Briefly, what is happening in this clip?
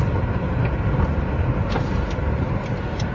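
Car driving, with engine and road noise heard from inside the cabin.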